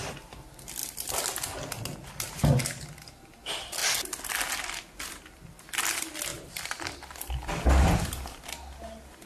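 Baking paper crinkling and rustling as a loaf cake in its paper liner is lifted from a metal loaf pan and the paper is peeled away, with a few soft knocks and one heavy dull thump toward the end as the cake is set down.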